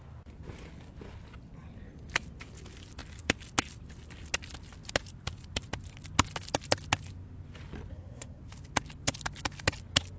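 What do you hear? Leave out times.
Sun-dried adobe bricks being shifted and set by hand on dirt: scraping.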